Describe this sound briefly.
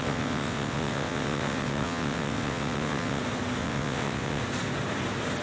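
Plastic film washing line machinery running: a loud, steady mechanical din with a low motor hum.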